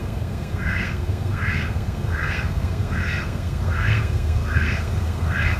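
A bird calling: seven short, evenly spaced calls, a little more than one a second, over a low steady rumble.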